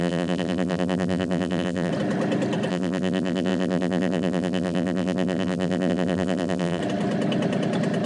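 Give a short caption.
Small boat's engine running steadily while the boat moves across open water.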